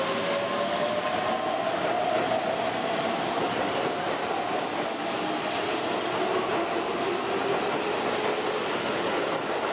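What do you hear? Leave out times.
Keihan 9000 series VVVF electric train pulling out and picking up speed, its inverter-driven motors whining in tones that slide upward in pitch and step back down as it accelerates, over steady wheel-on-rail running noise.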